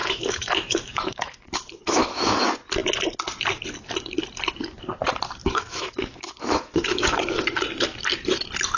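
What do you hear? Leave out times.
Close-miked mouth sounds of eating spicy stir-fried octopus with bean sprouts: a continuous run of crunching bites and chewing, with a few short pauses.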